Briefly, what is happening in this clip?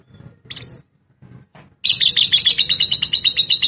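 Fischer's lovebirds calling.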